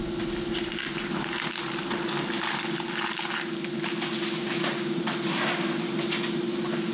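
Food frying in a pan, making irregular crackles and pops over a steady low hum.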